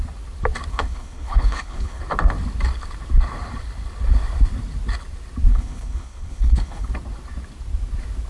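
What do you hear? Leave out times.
Wind buffeting the microphone and choppy waves slapping against the hull of a small wooden outrigger boat (bangka), with irregular sharp knocks and splashes.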